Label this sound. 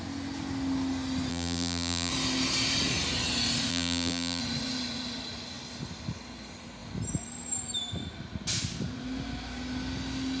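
bus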